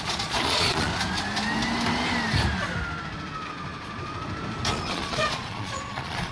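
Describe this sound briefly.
Automated side-loader garbage truck's diesel engine revving up and down in several long swells as it drives the hydraulic arm and packer, growing louder as the truck comes closer. Several sharp metallic bangs and clunks from the arm and carts.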